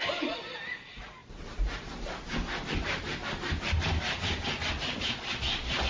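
Socks shuffling and sliding on a hardwood floor, a quick steady rasping of about four strokes a second with soft, uneven footfalls thudding underneath.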